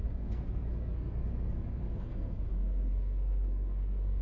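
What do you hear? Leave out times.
Scania R450 articulated lorry's diesel engine running on the road with a steady low rumble.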